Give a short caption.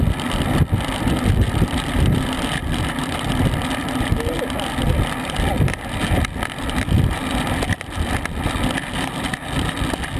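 Wind rushing and buffeting over the microphone of a camera mounted on a road bicycle racing at about 23 mph, a constant fluttering rumble.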